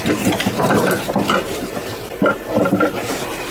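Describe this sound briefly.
Wood blocks and a steel parallel bar clamp being handled on a workbench during a glue-up: scattered knocks.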